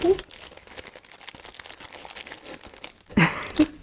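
Small white paper envelope being handled and unfolded, its paper crinkling in a run of light crackles.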